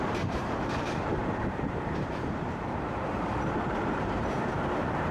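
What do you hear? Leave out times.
Freight train of container wagons rolling past: a steady rumble of steel wheels on rail, with repeated clacks as the wheels cross rail joints.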